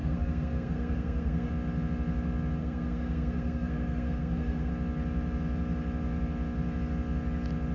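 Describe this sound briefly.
Steady electrical hum made of several constant tones over a low rumble, holding unchanged.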